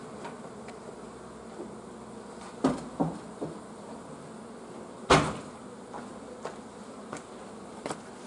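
Honeybees buzzing steadily around an open hive box, with a few sharp wooden knocks from hive frames being handled; the loudest knocks come about three and five and a half seconds in.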